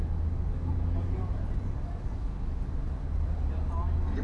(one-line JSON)
{"title": "Blvd. Juan Alonso de Torres Pte., Valle del Campestre, León, Gto., Mexico - Autolavado acqua car wash 24/7.", "date": "2022-06-03 14:52:00", "description": "Acqua car wash 24/7.\nI made this recording on june 3rd, 2022, at 2:52 p.m.\nI used a Tascam DR-05X with its built-in microphones and a Tascam WS-11 windshield.\nOriginal Recording:\nType: Stereo\nEsta grabación la hice el 3 de junio de 2022 a las 14:52 horas.", "latitude": "21.16", "longitude": "-101.69", "altitude": "1823", "timezone": "America/Mexico_City"}